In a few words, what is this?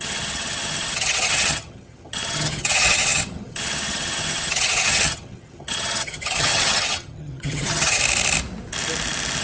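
camera shutter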